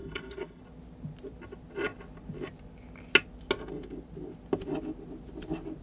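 Small clicks and rustles of fingers handling the thin insulated conductors of an Ethernet cable, untwisting and straightening the wire pairs, with one sharper click about three seconds in.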